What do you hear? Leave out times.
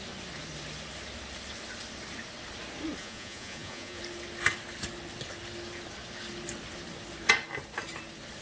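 Steady hiss of chicken wings deep-frying, while a fork stirs thick hushpuppy batter in a stainless steel bowl, with two sharp clinks of the fork against the bowl.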